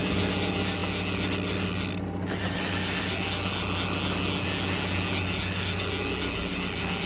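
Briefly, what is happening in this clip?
Boat's outboard motor running with a steady hum, overlaid by the mechanical clicking of a fishing reel while a hooked sockeye salmon is played on a bent rod.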